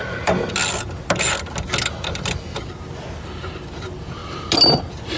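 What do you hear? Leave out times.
Hand tools working on a car's rusty front suspension: irregular metallic clicks and clinks.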